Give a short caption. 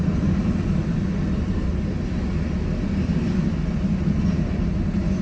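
Union Pacific freight train of tank cars and covered hoppers rolling past, a steady low rumble heard from inside a car.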